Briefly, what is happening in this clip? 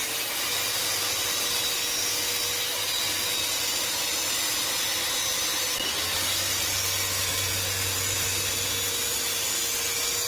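WEN CT1065 6.5-inch, 10-amp plunge-cut track saw starting up and cutting through a wooden board as it is pushed along its guide rail.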